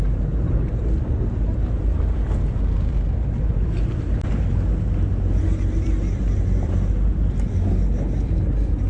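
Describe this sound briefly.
Wind buffeting the microphone on a boat at sea, a steady low rumble.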